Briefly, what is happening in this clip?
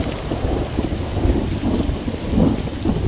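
Thunderstorm: steady rain hissing.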